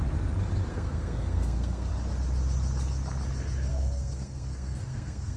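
Low, steady rumble of a motor vehicle's engine running nearby, fading about four seconds in, with a few faint clicks over it.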